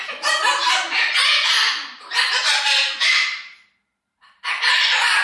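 A white cockatoo making a rapid run of loud, harsh calls, with a short break about three and a half seconds in; the bird is angry.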